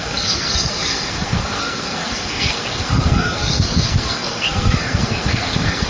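Outdoor ambience with faint bird calls: short whistled notes that rise and fall, and a few higher chirps. Low rumbling thumps come and go in the second half.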